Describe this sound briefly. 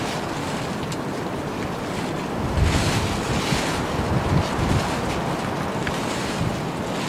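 Wind buffeting the microphone.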